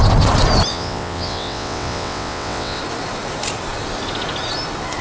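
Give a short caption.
Whippet puppies' paws scrabbling and thumping on gravel.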